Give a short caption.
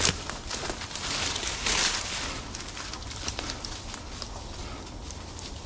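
Footsteps crunching through dry leaves and brush, with twigs and sticks snapping underfoot.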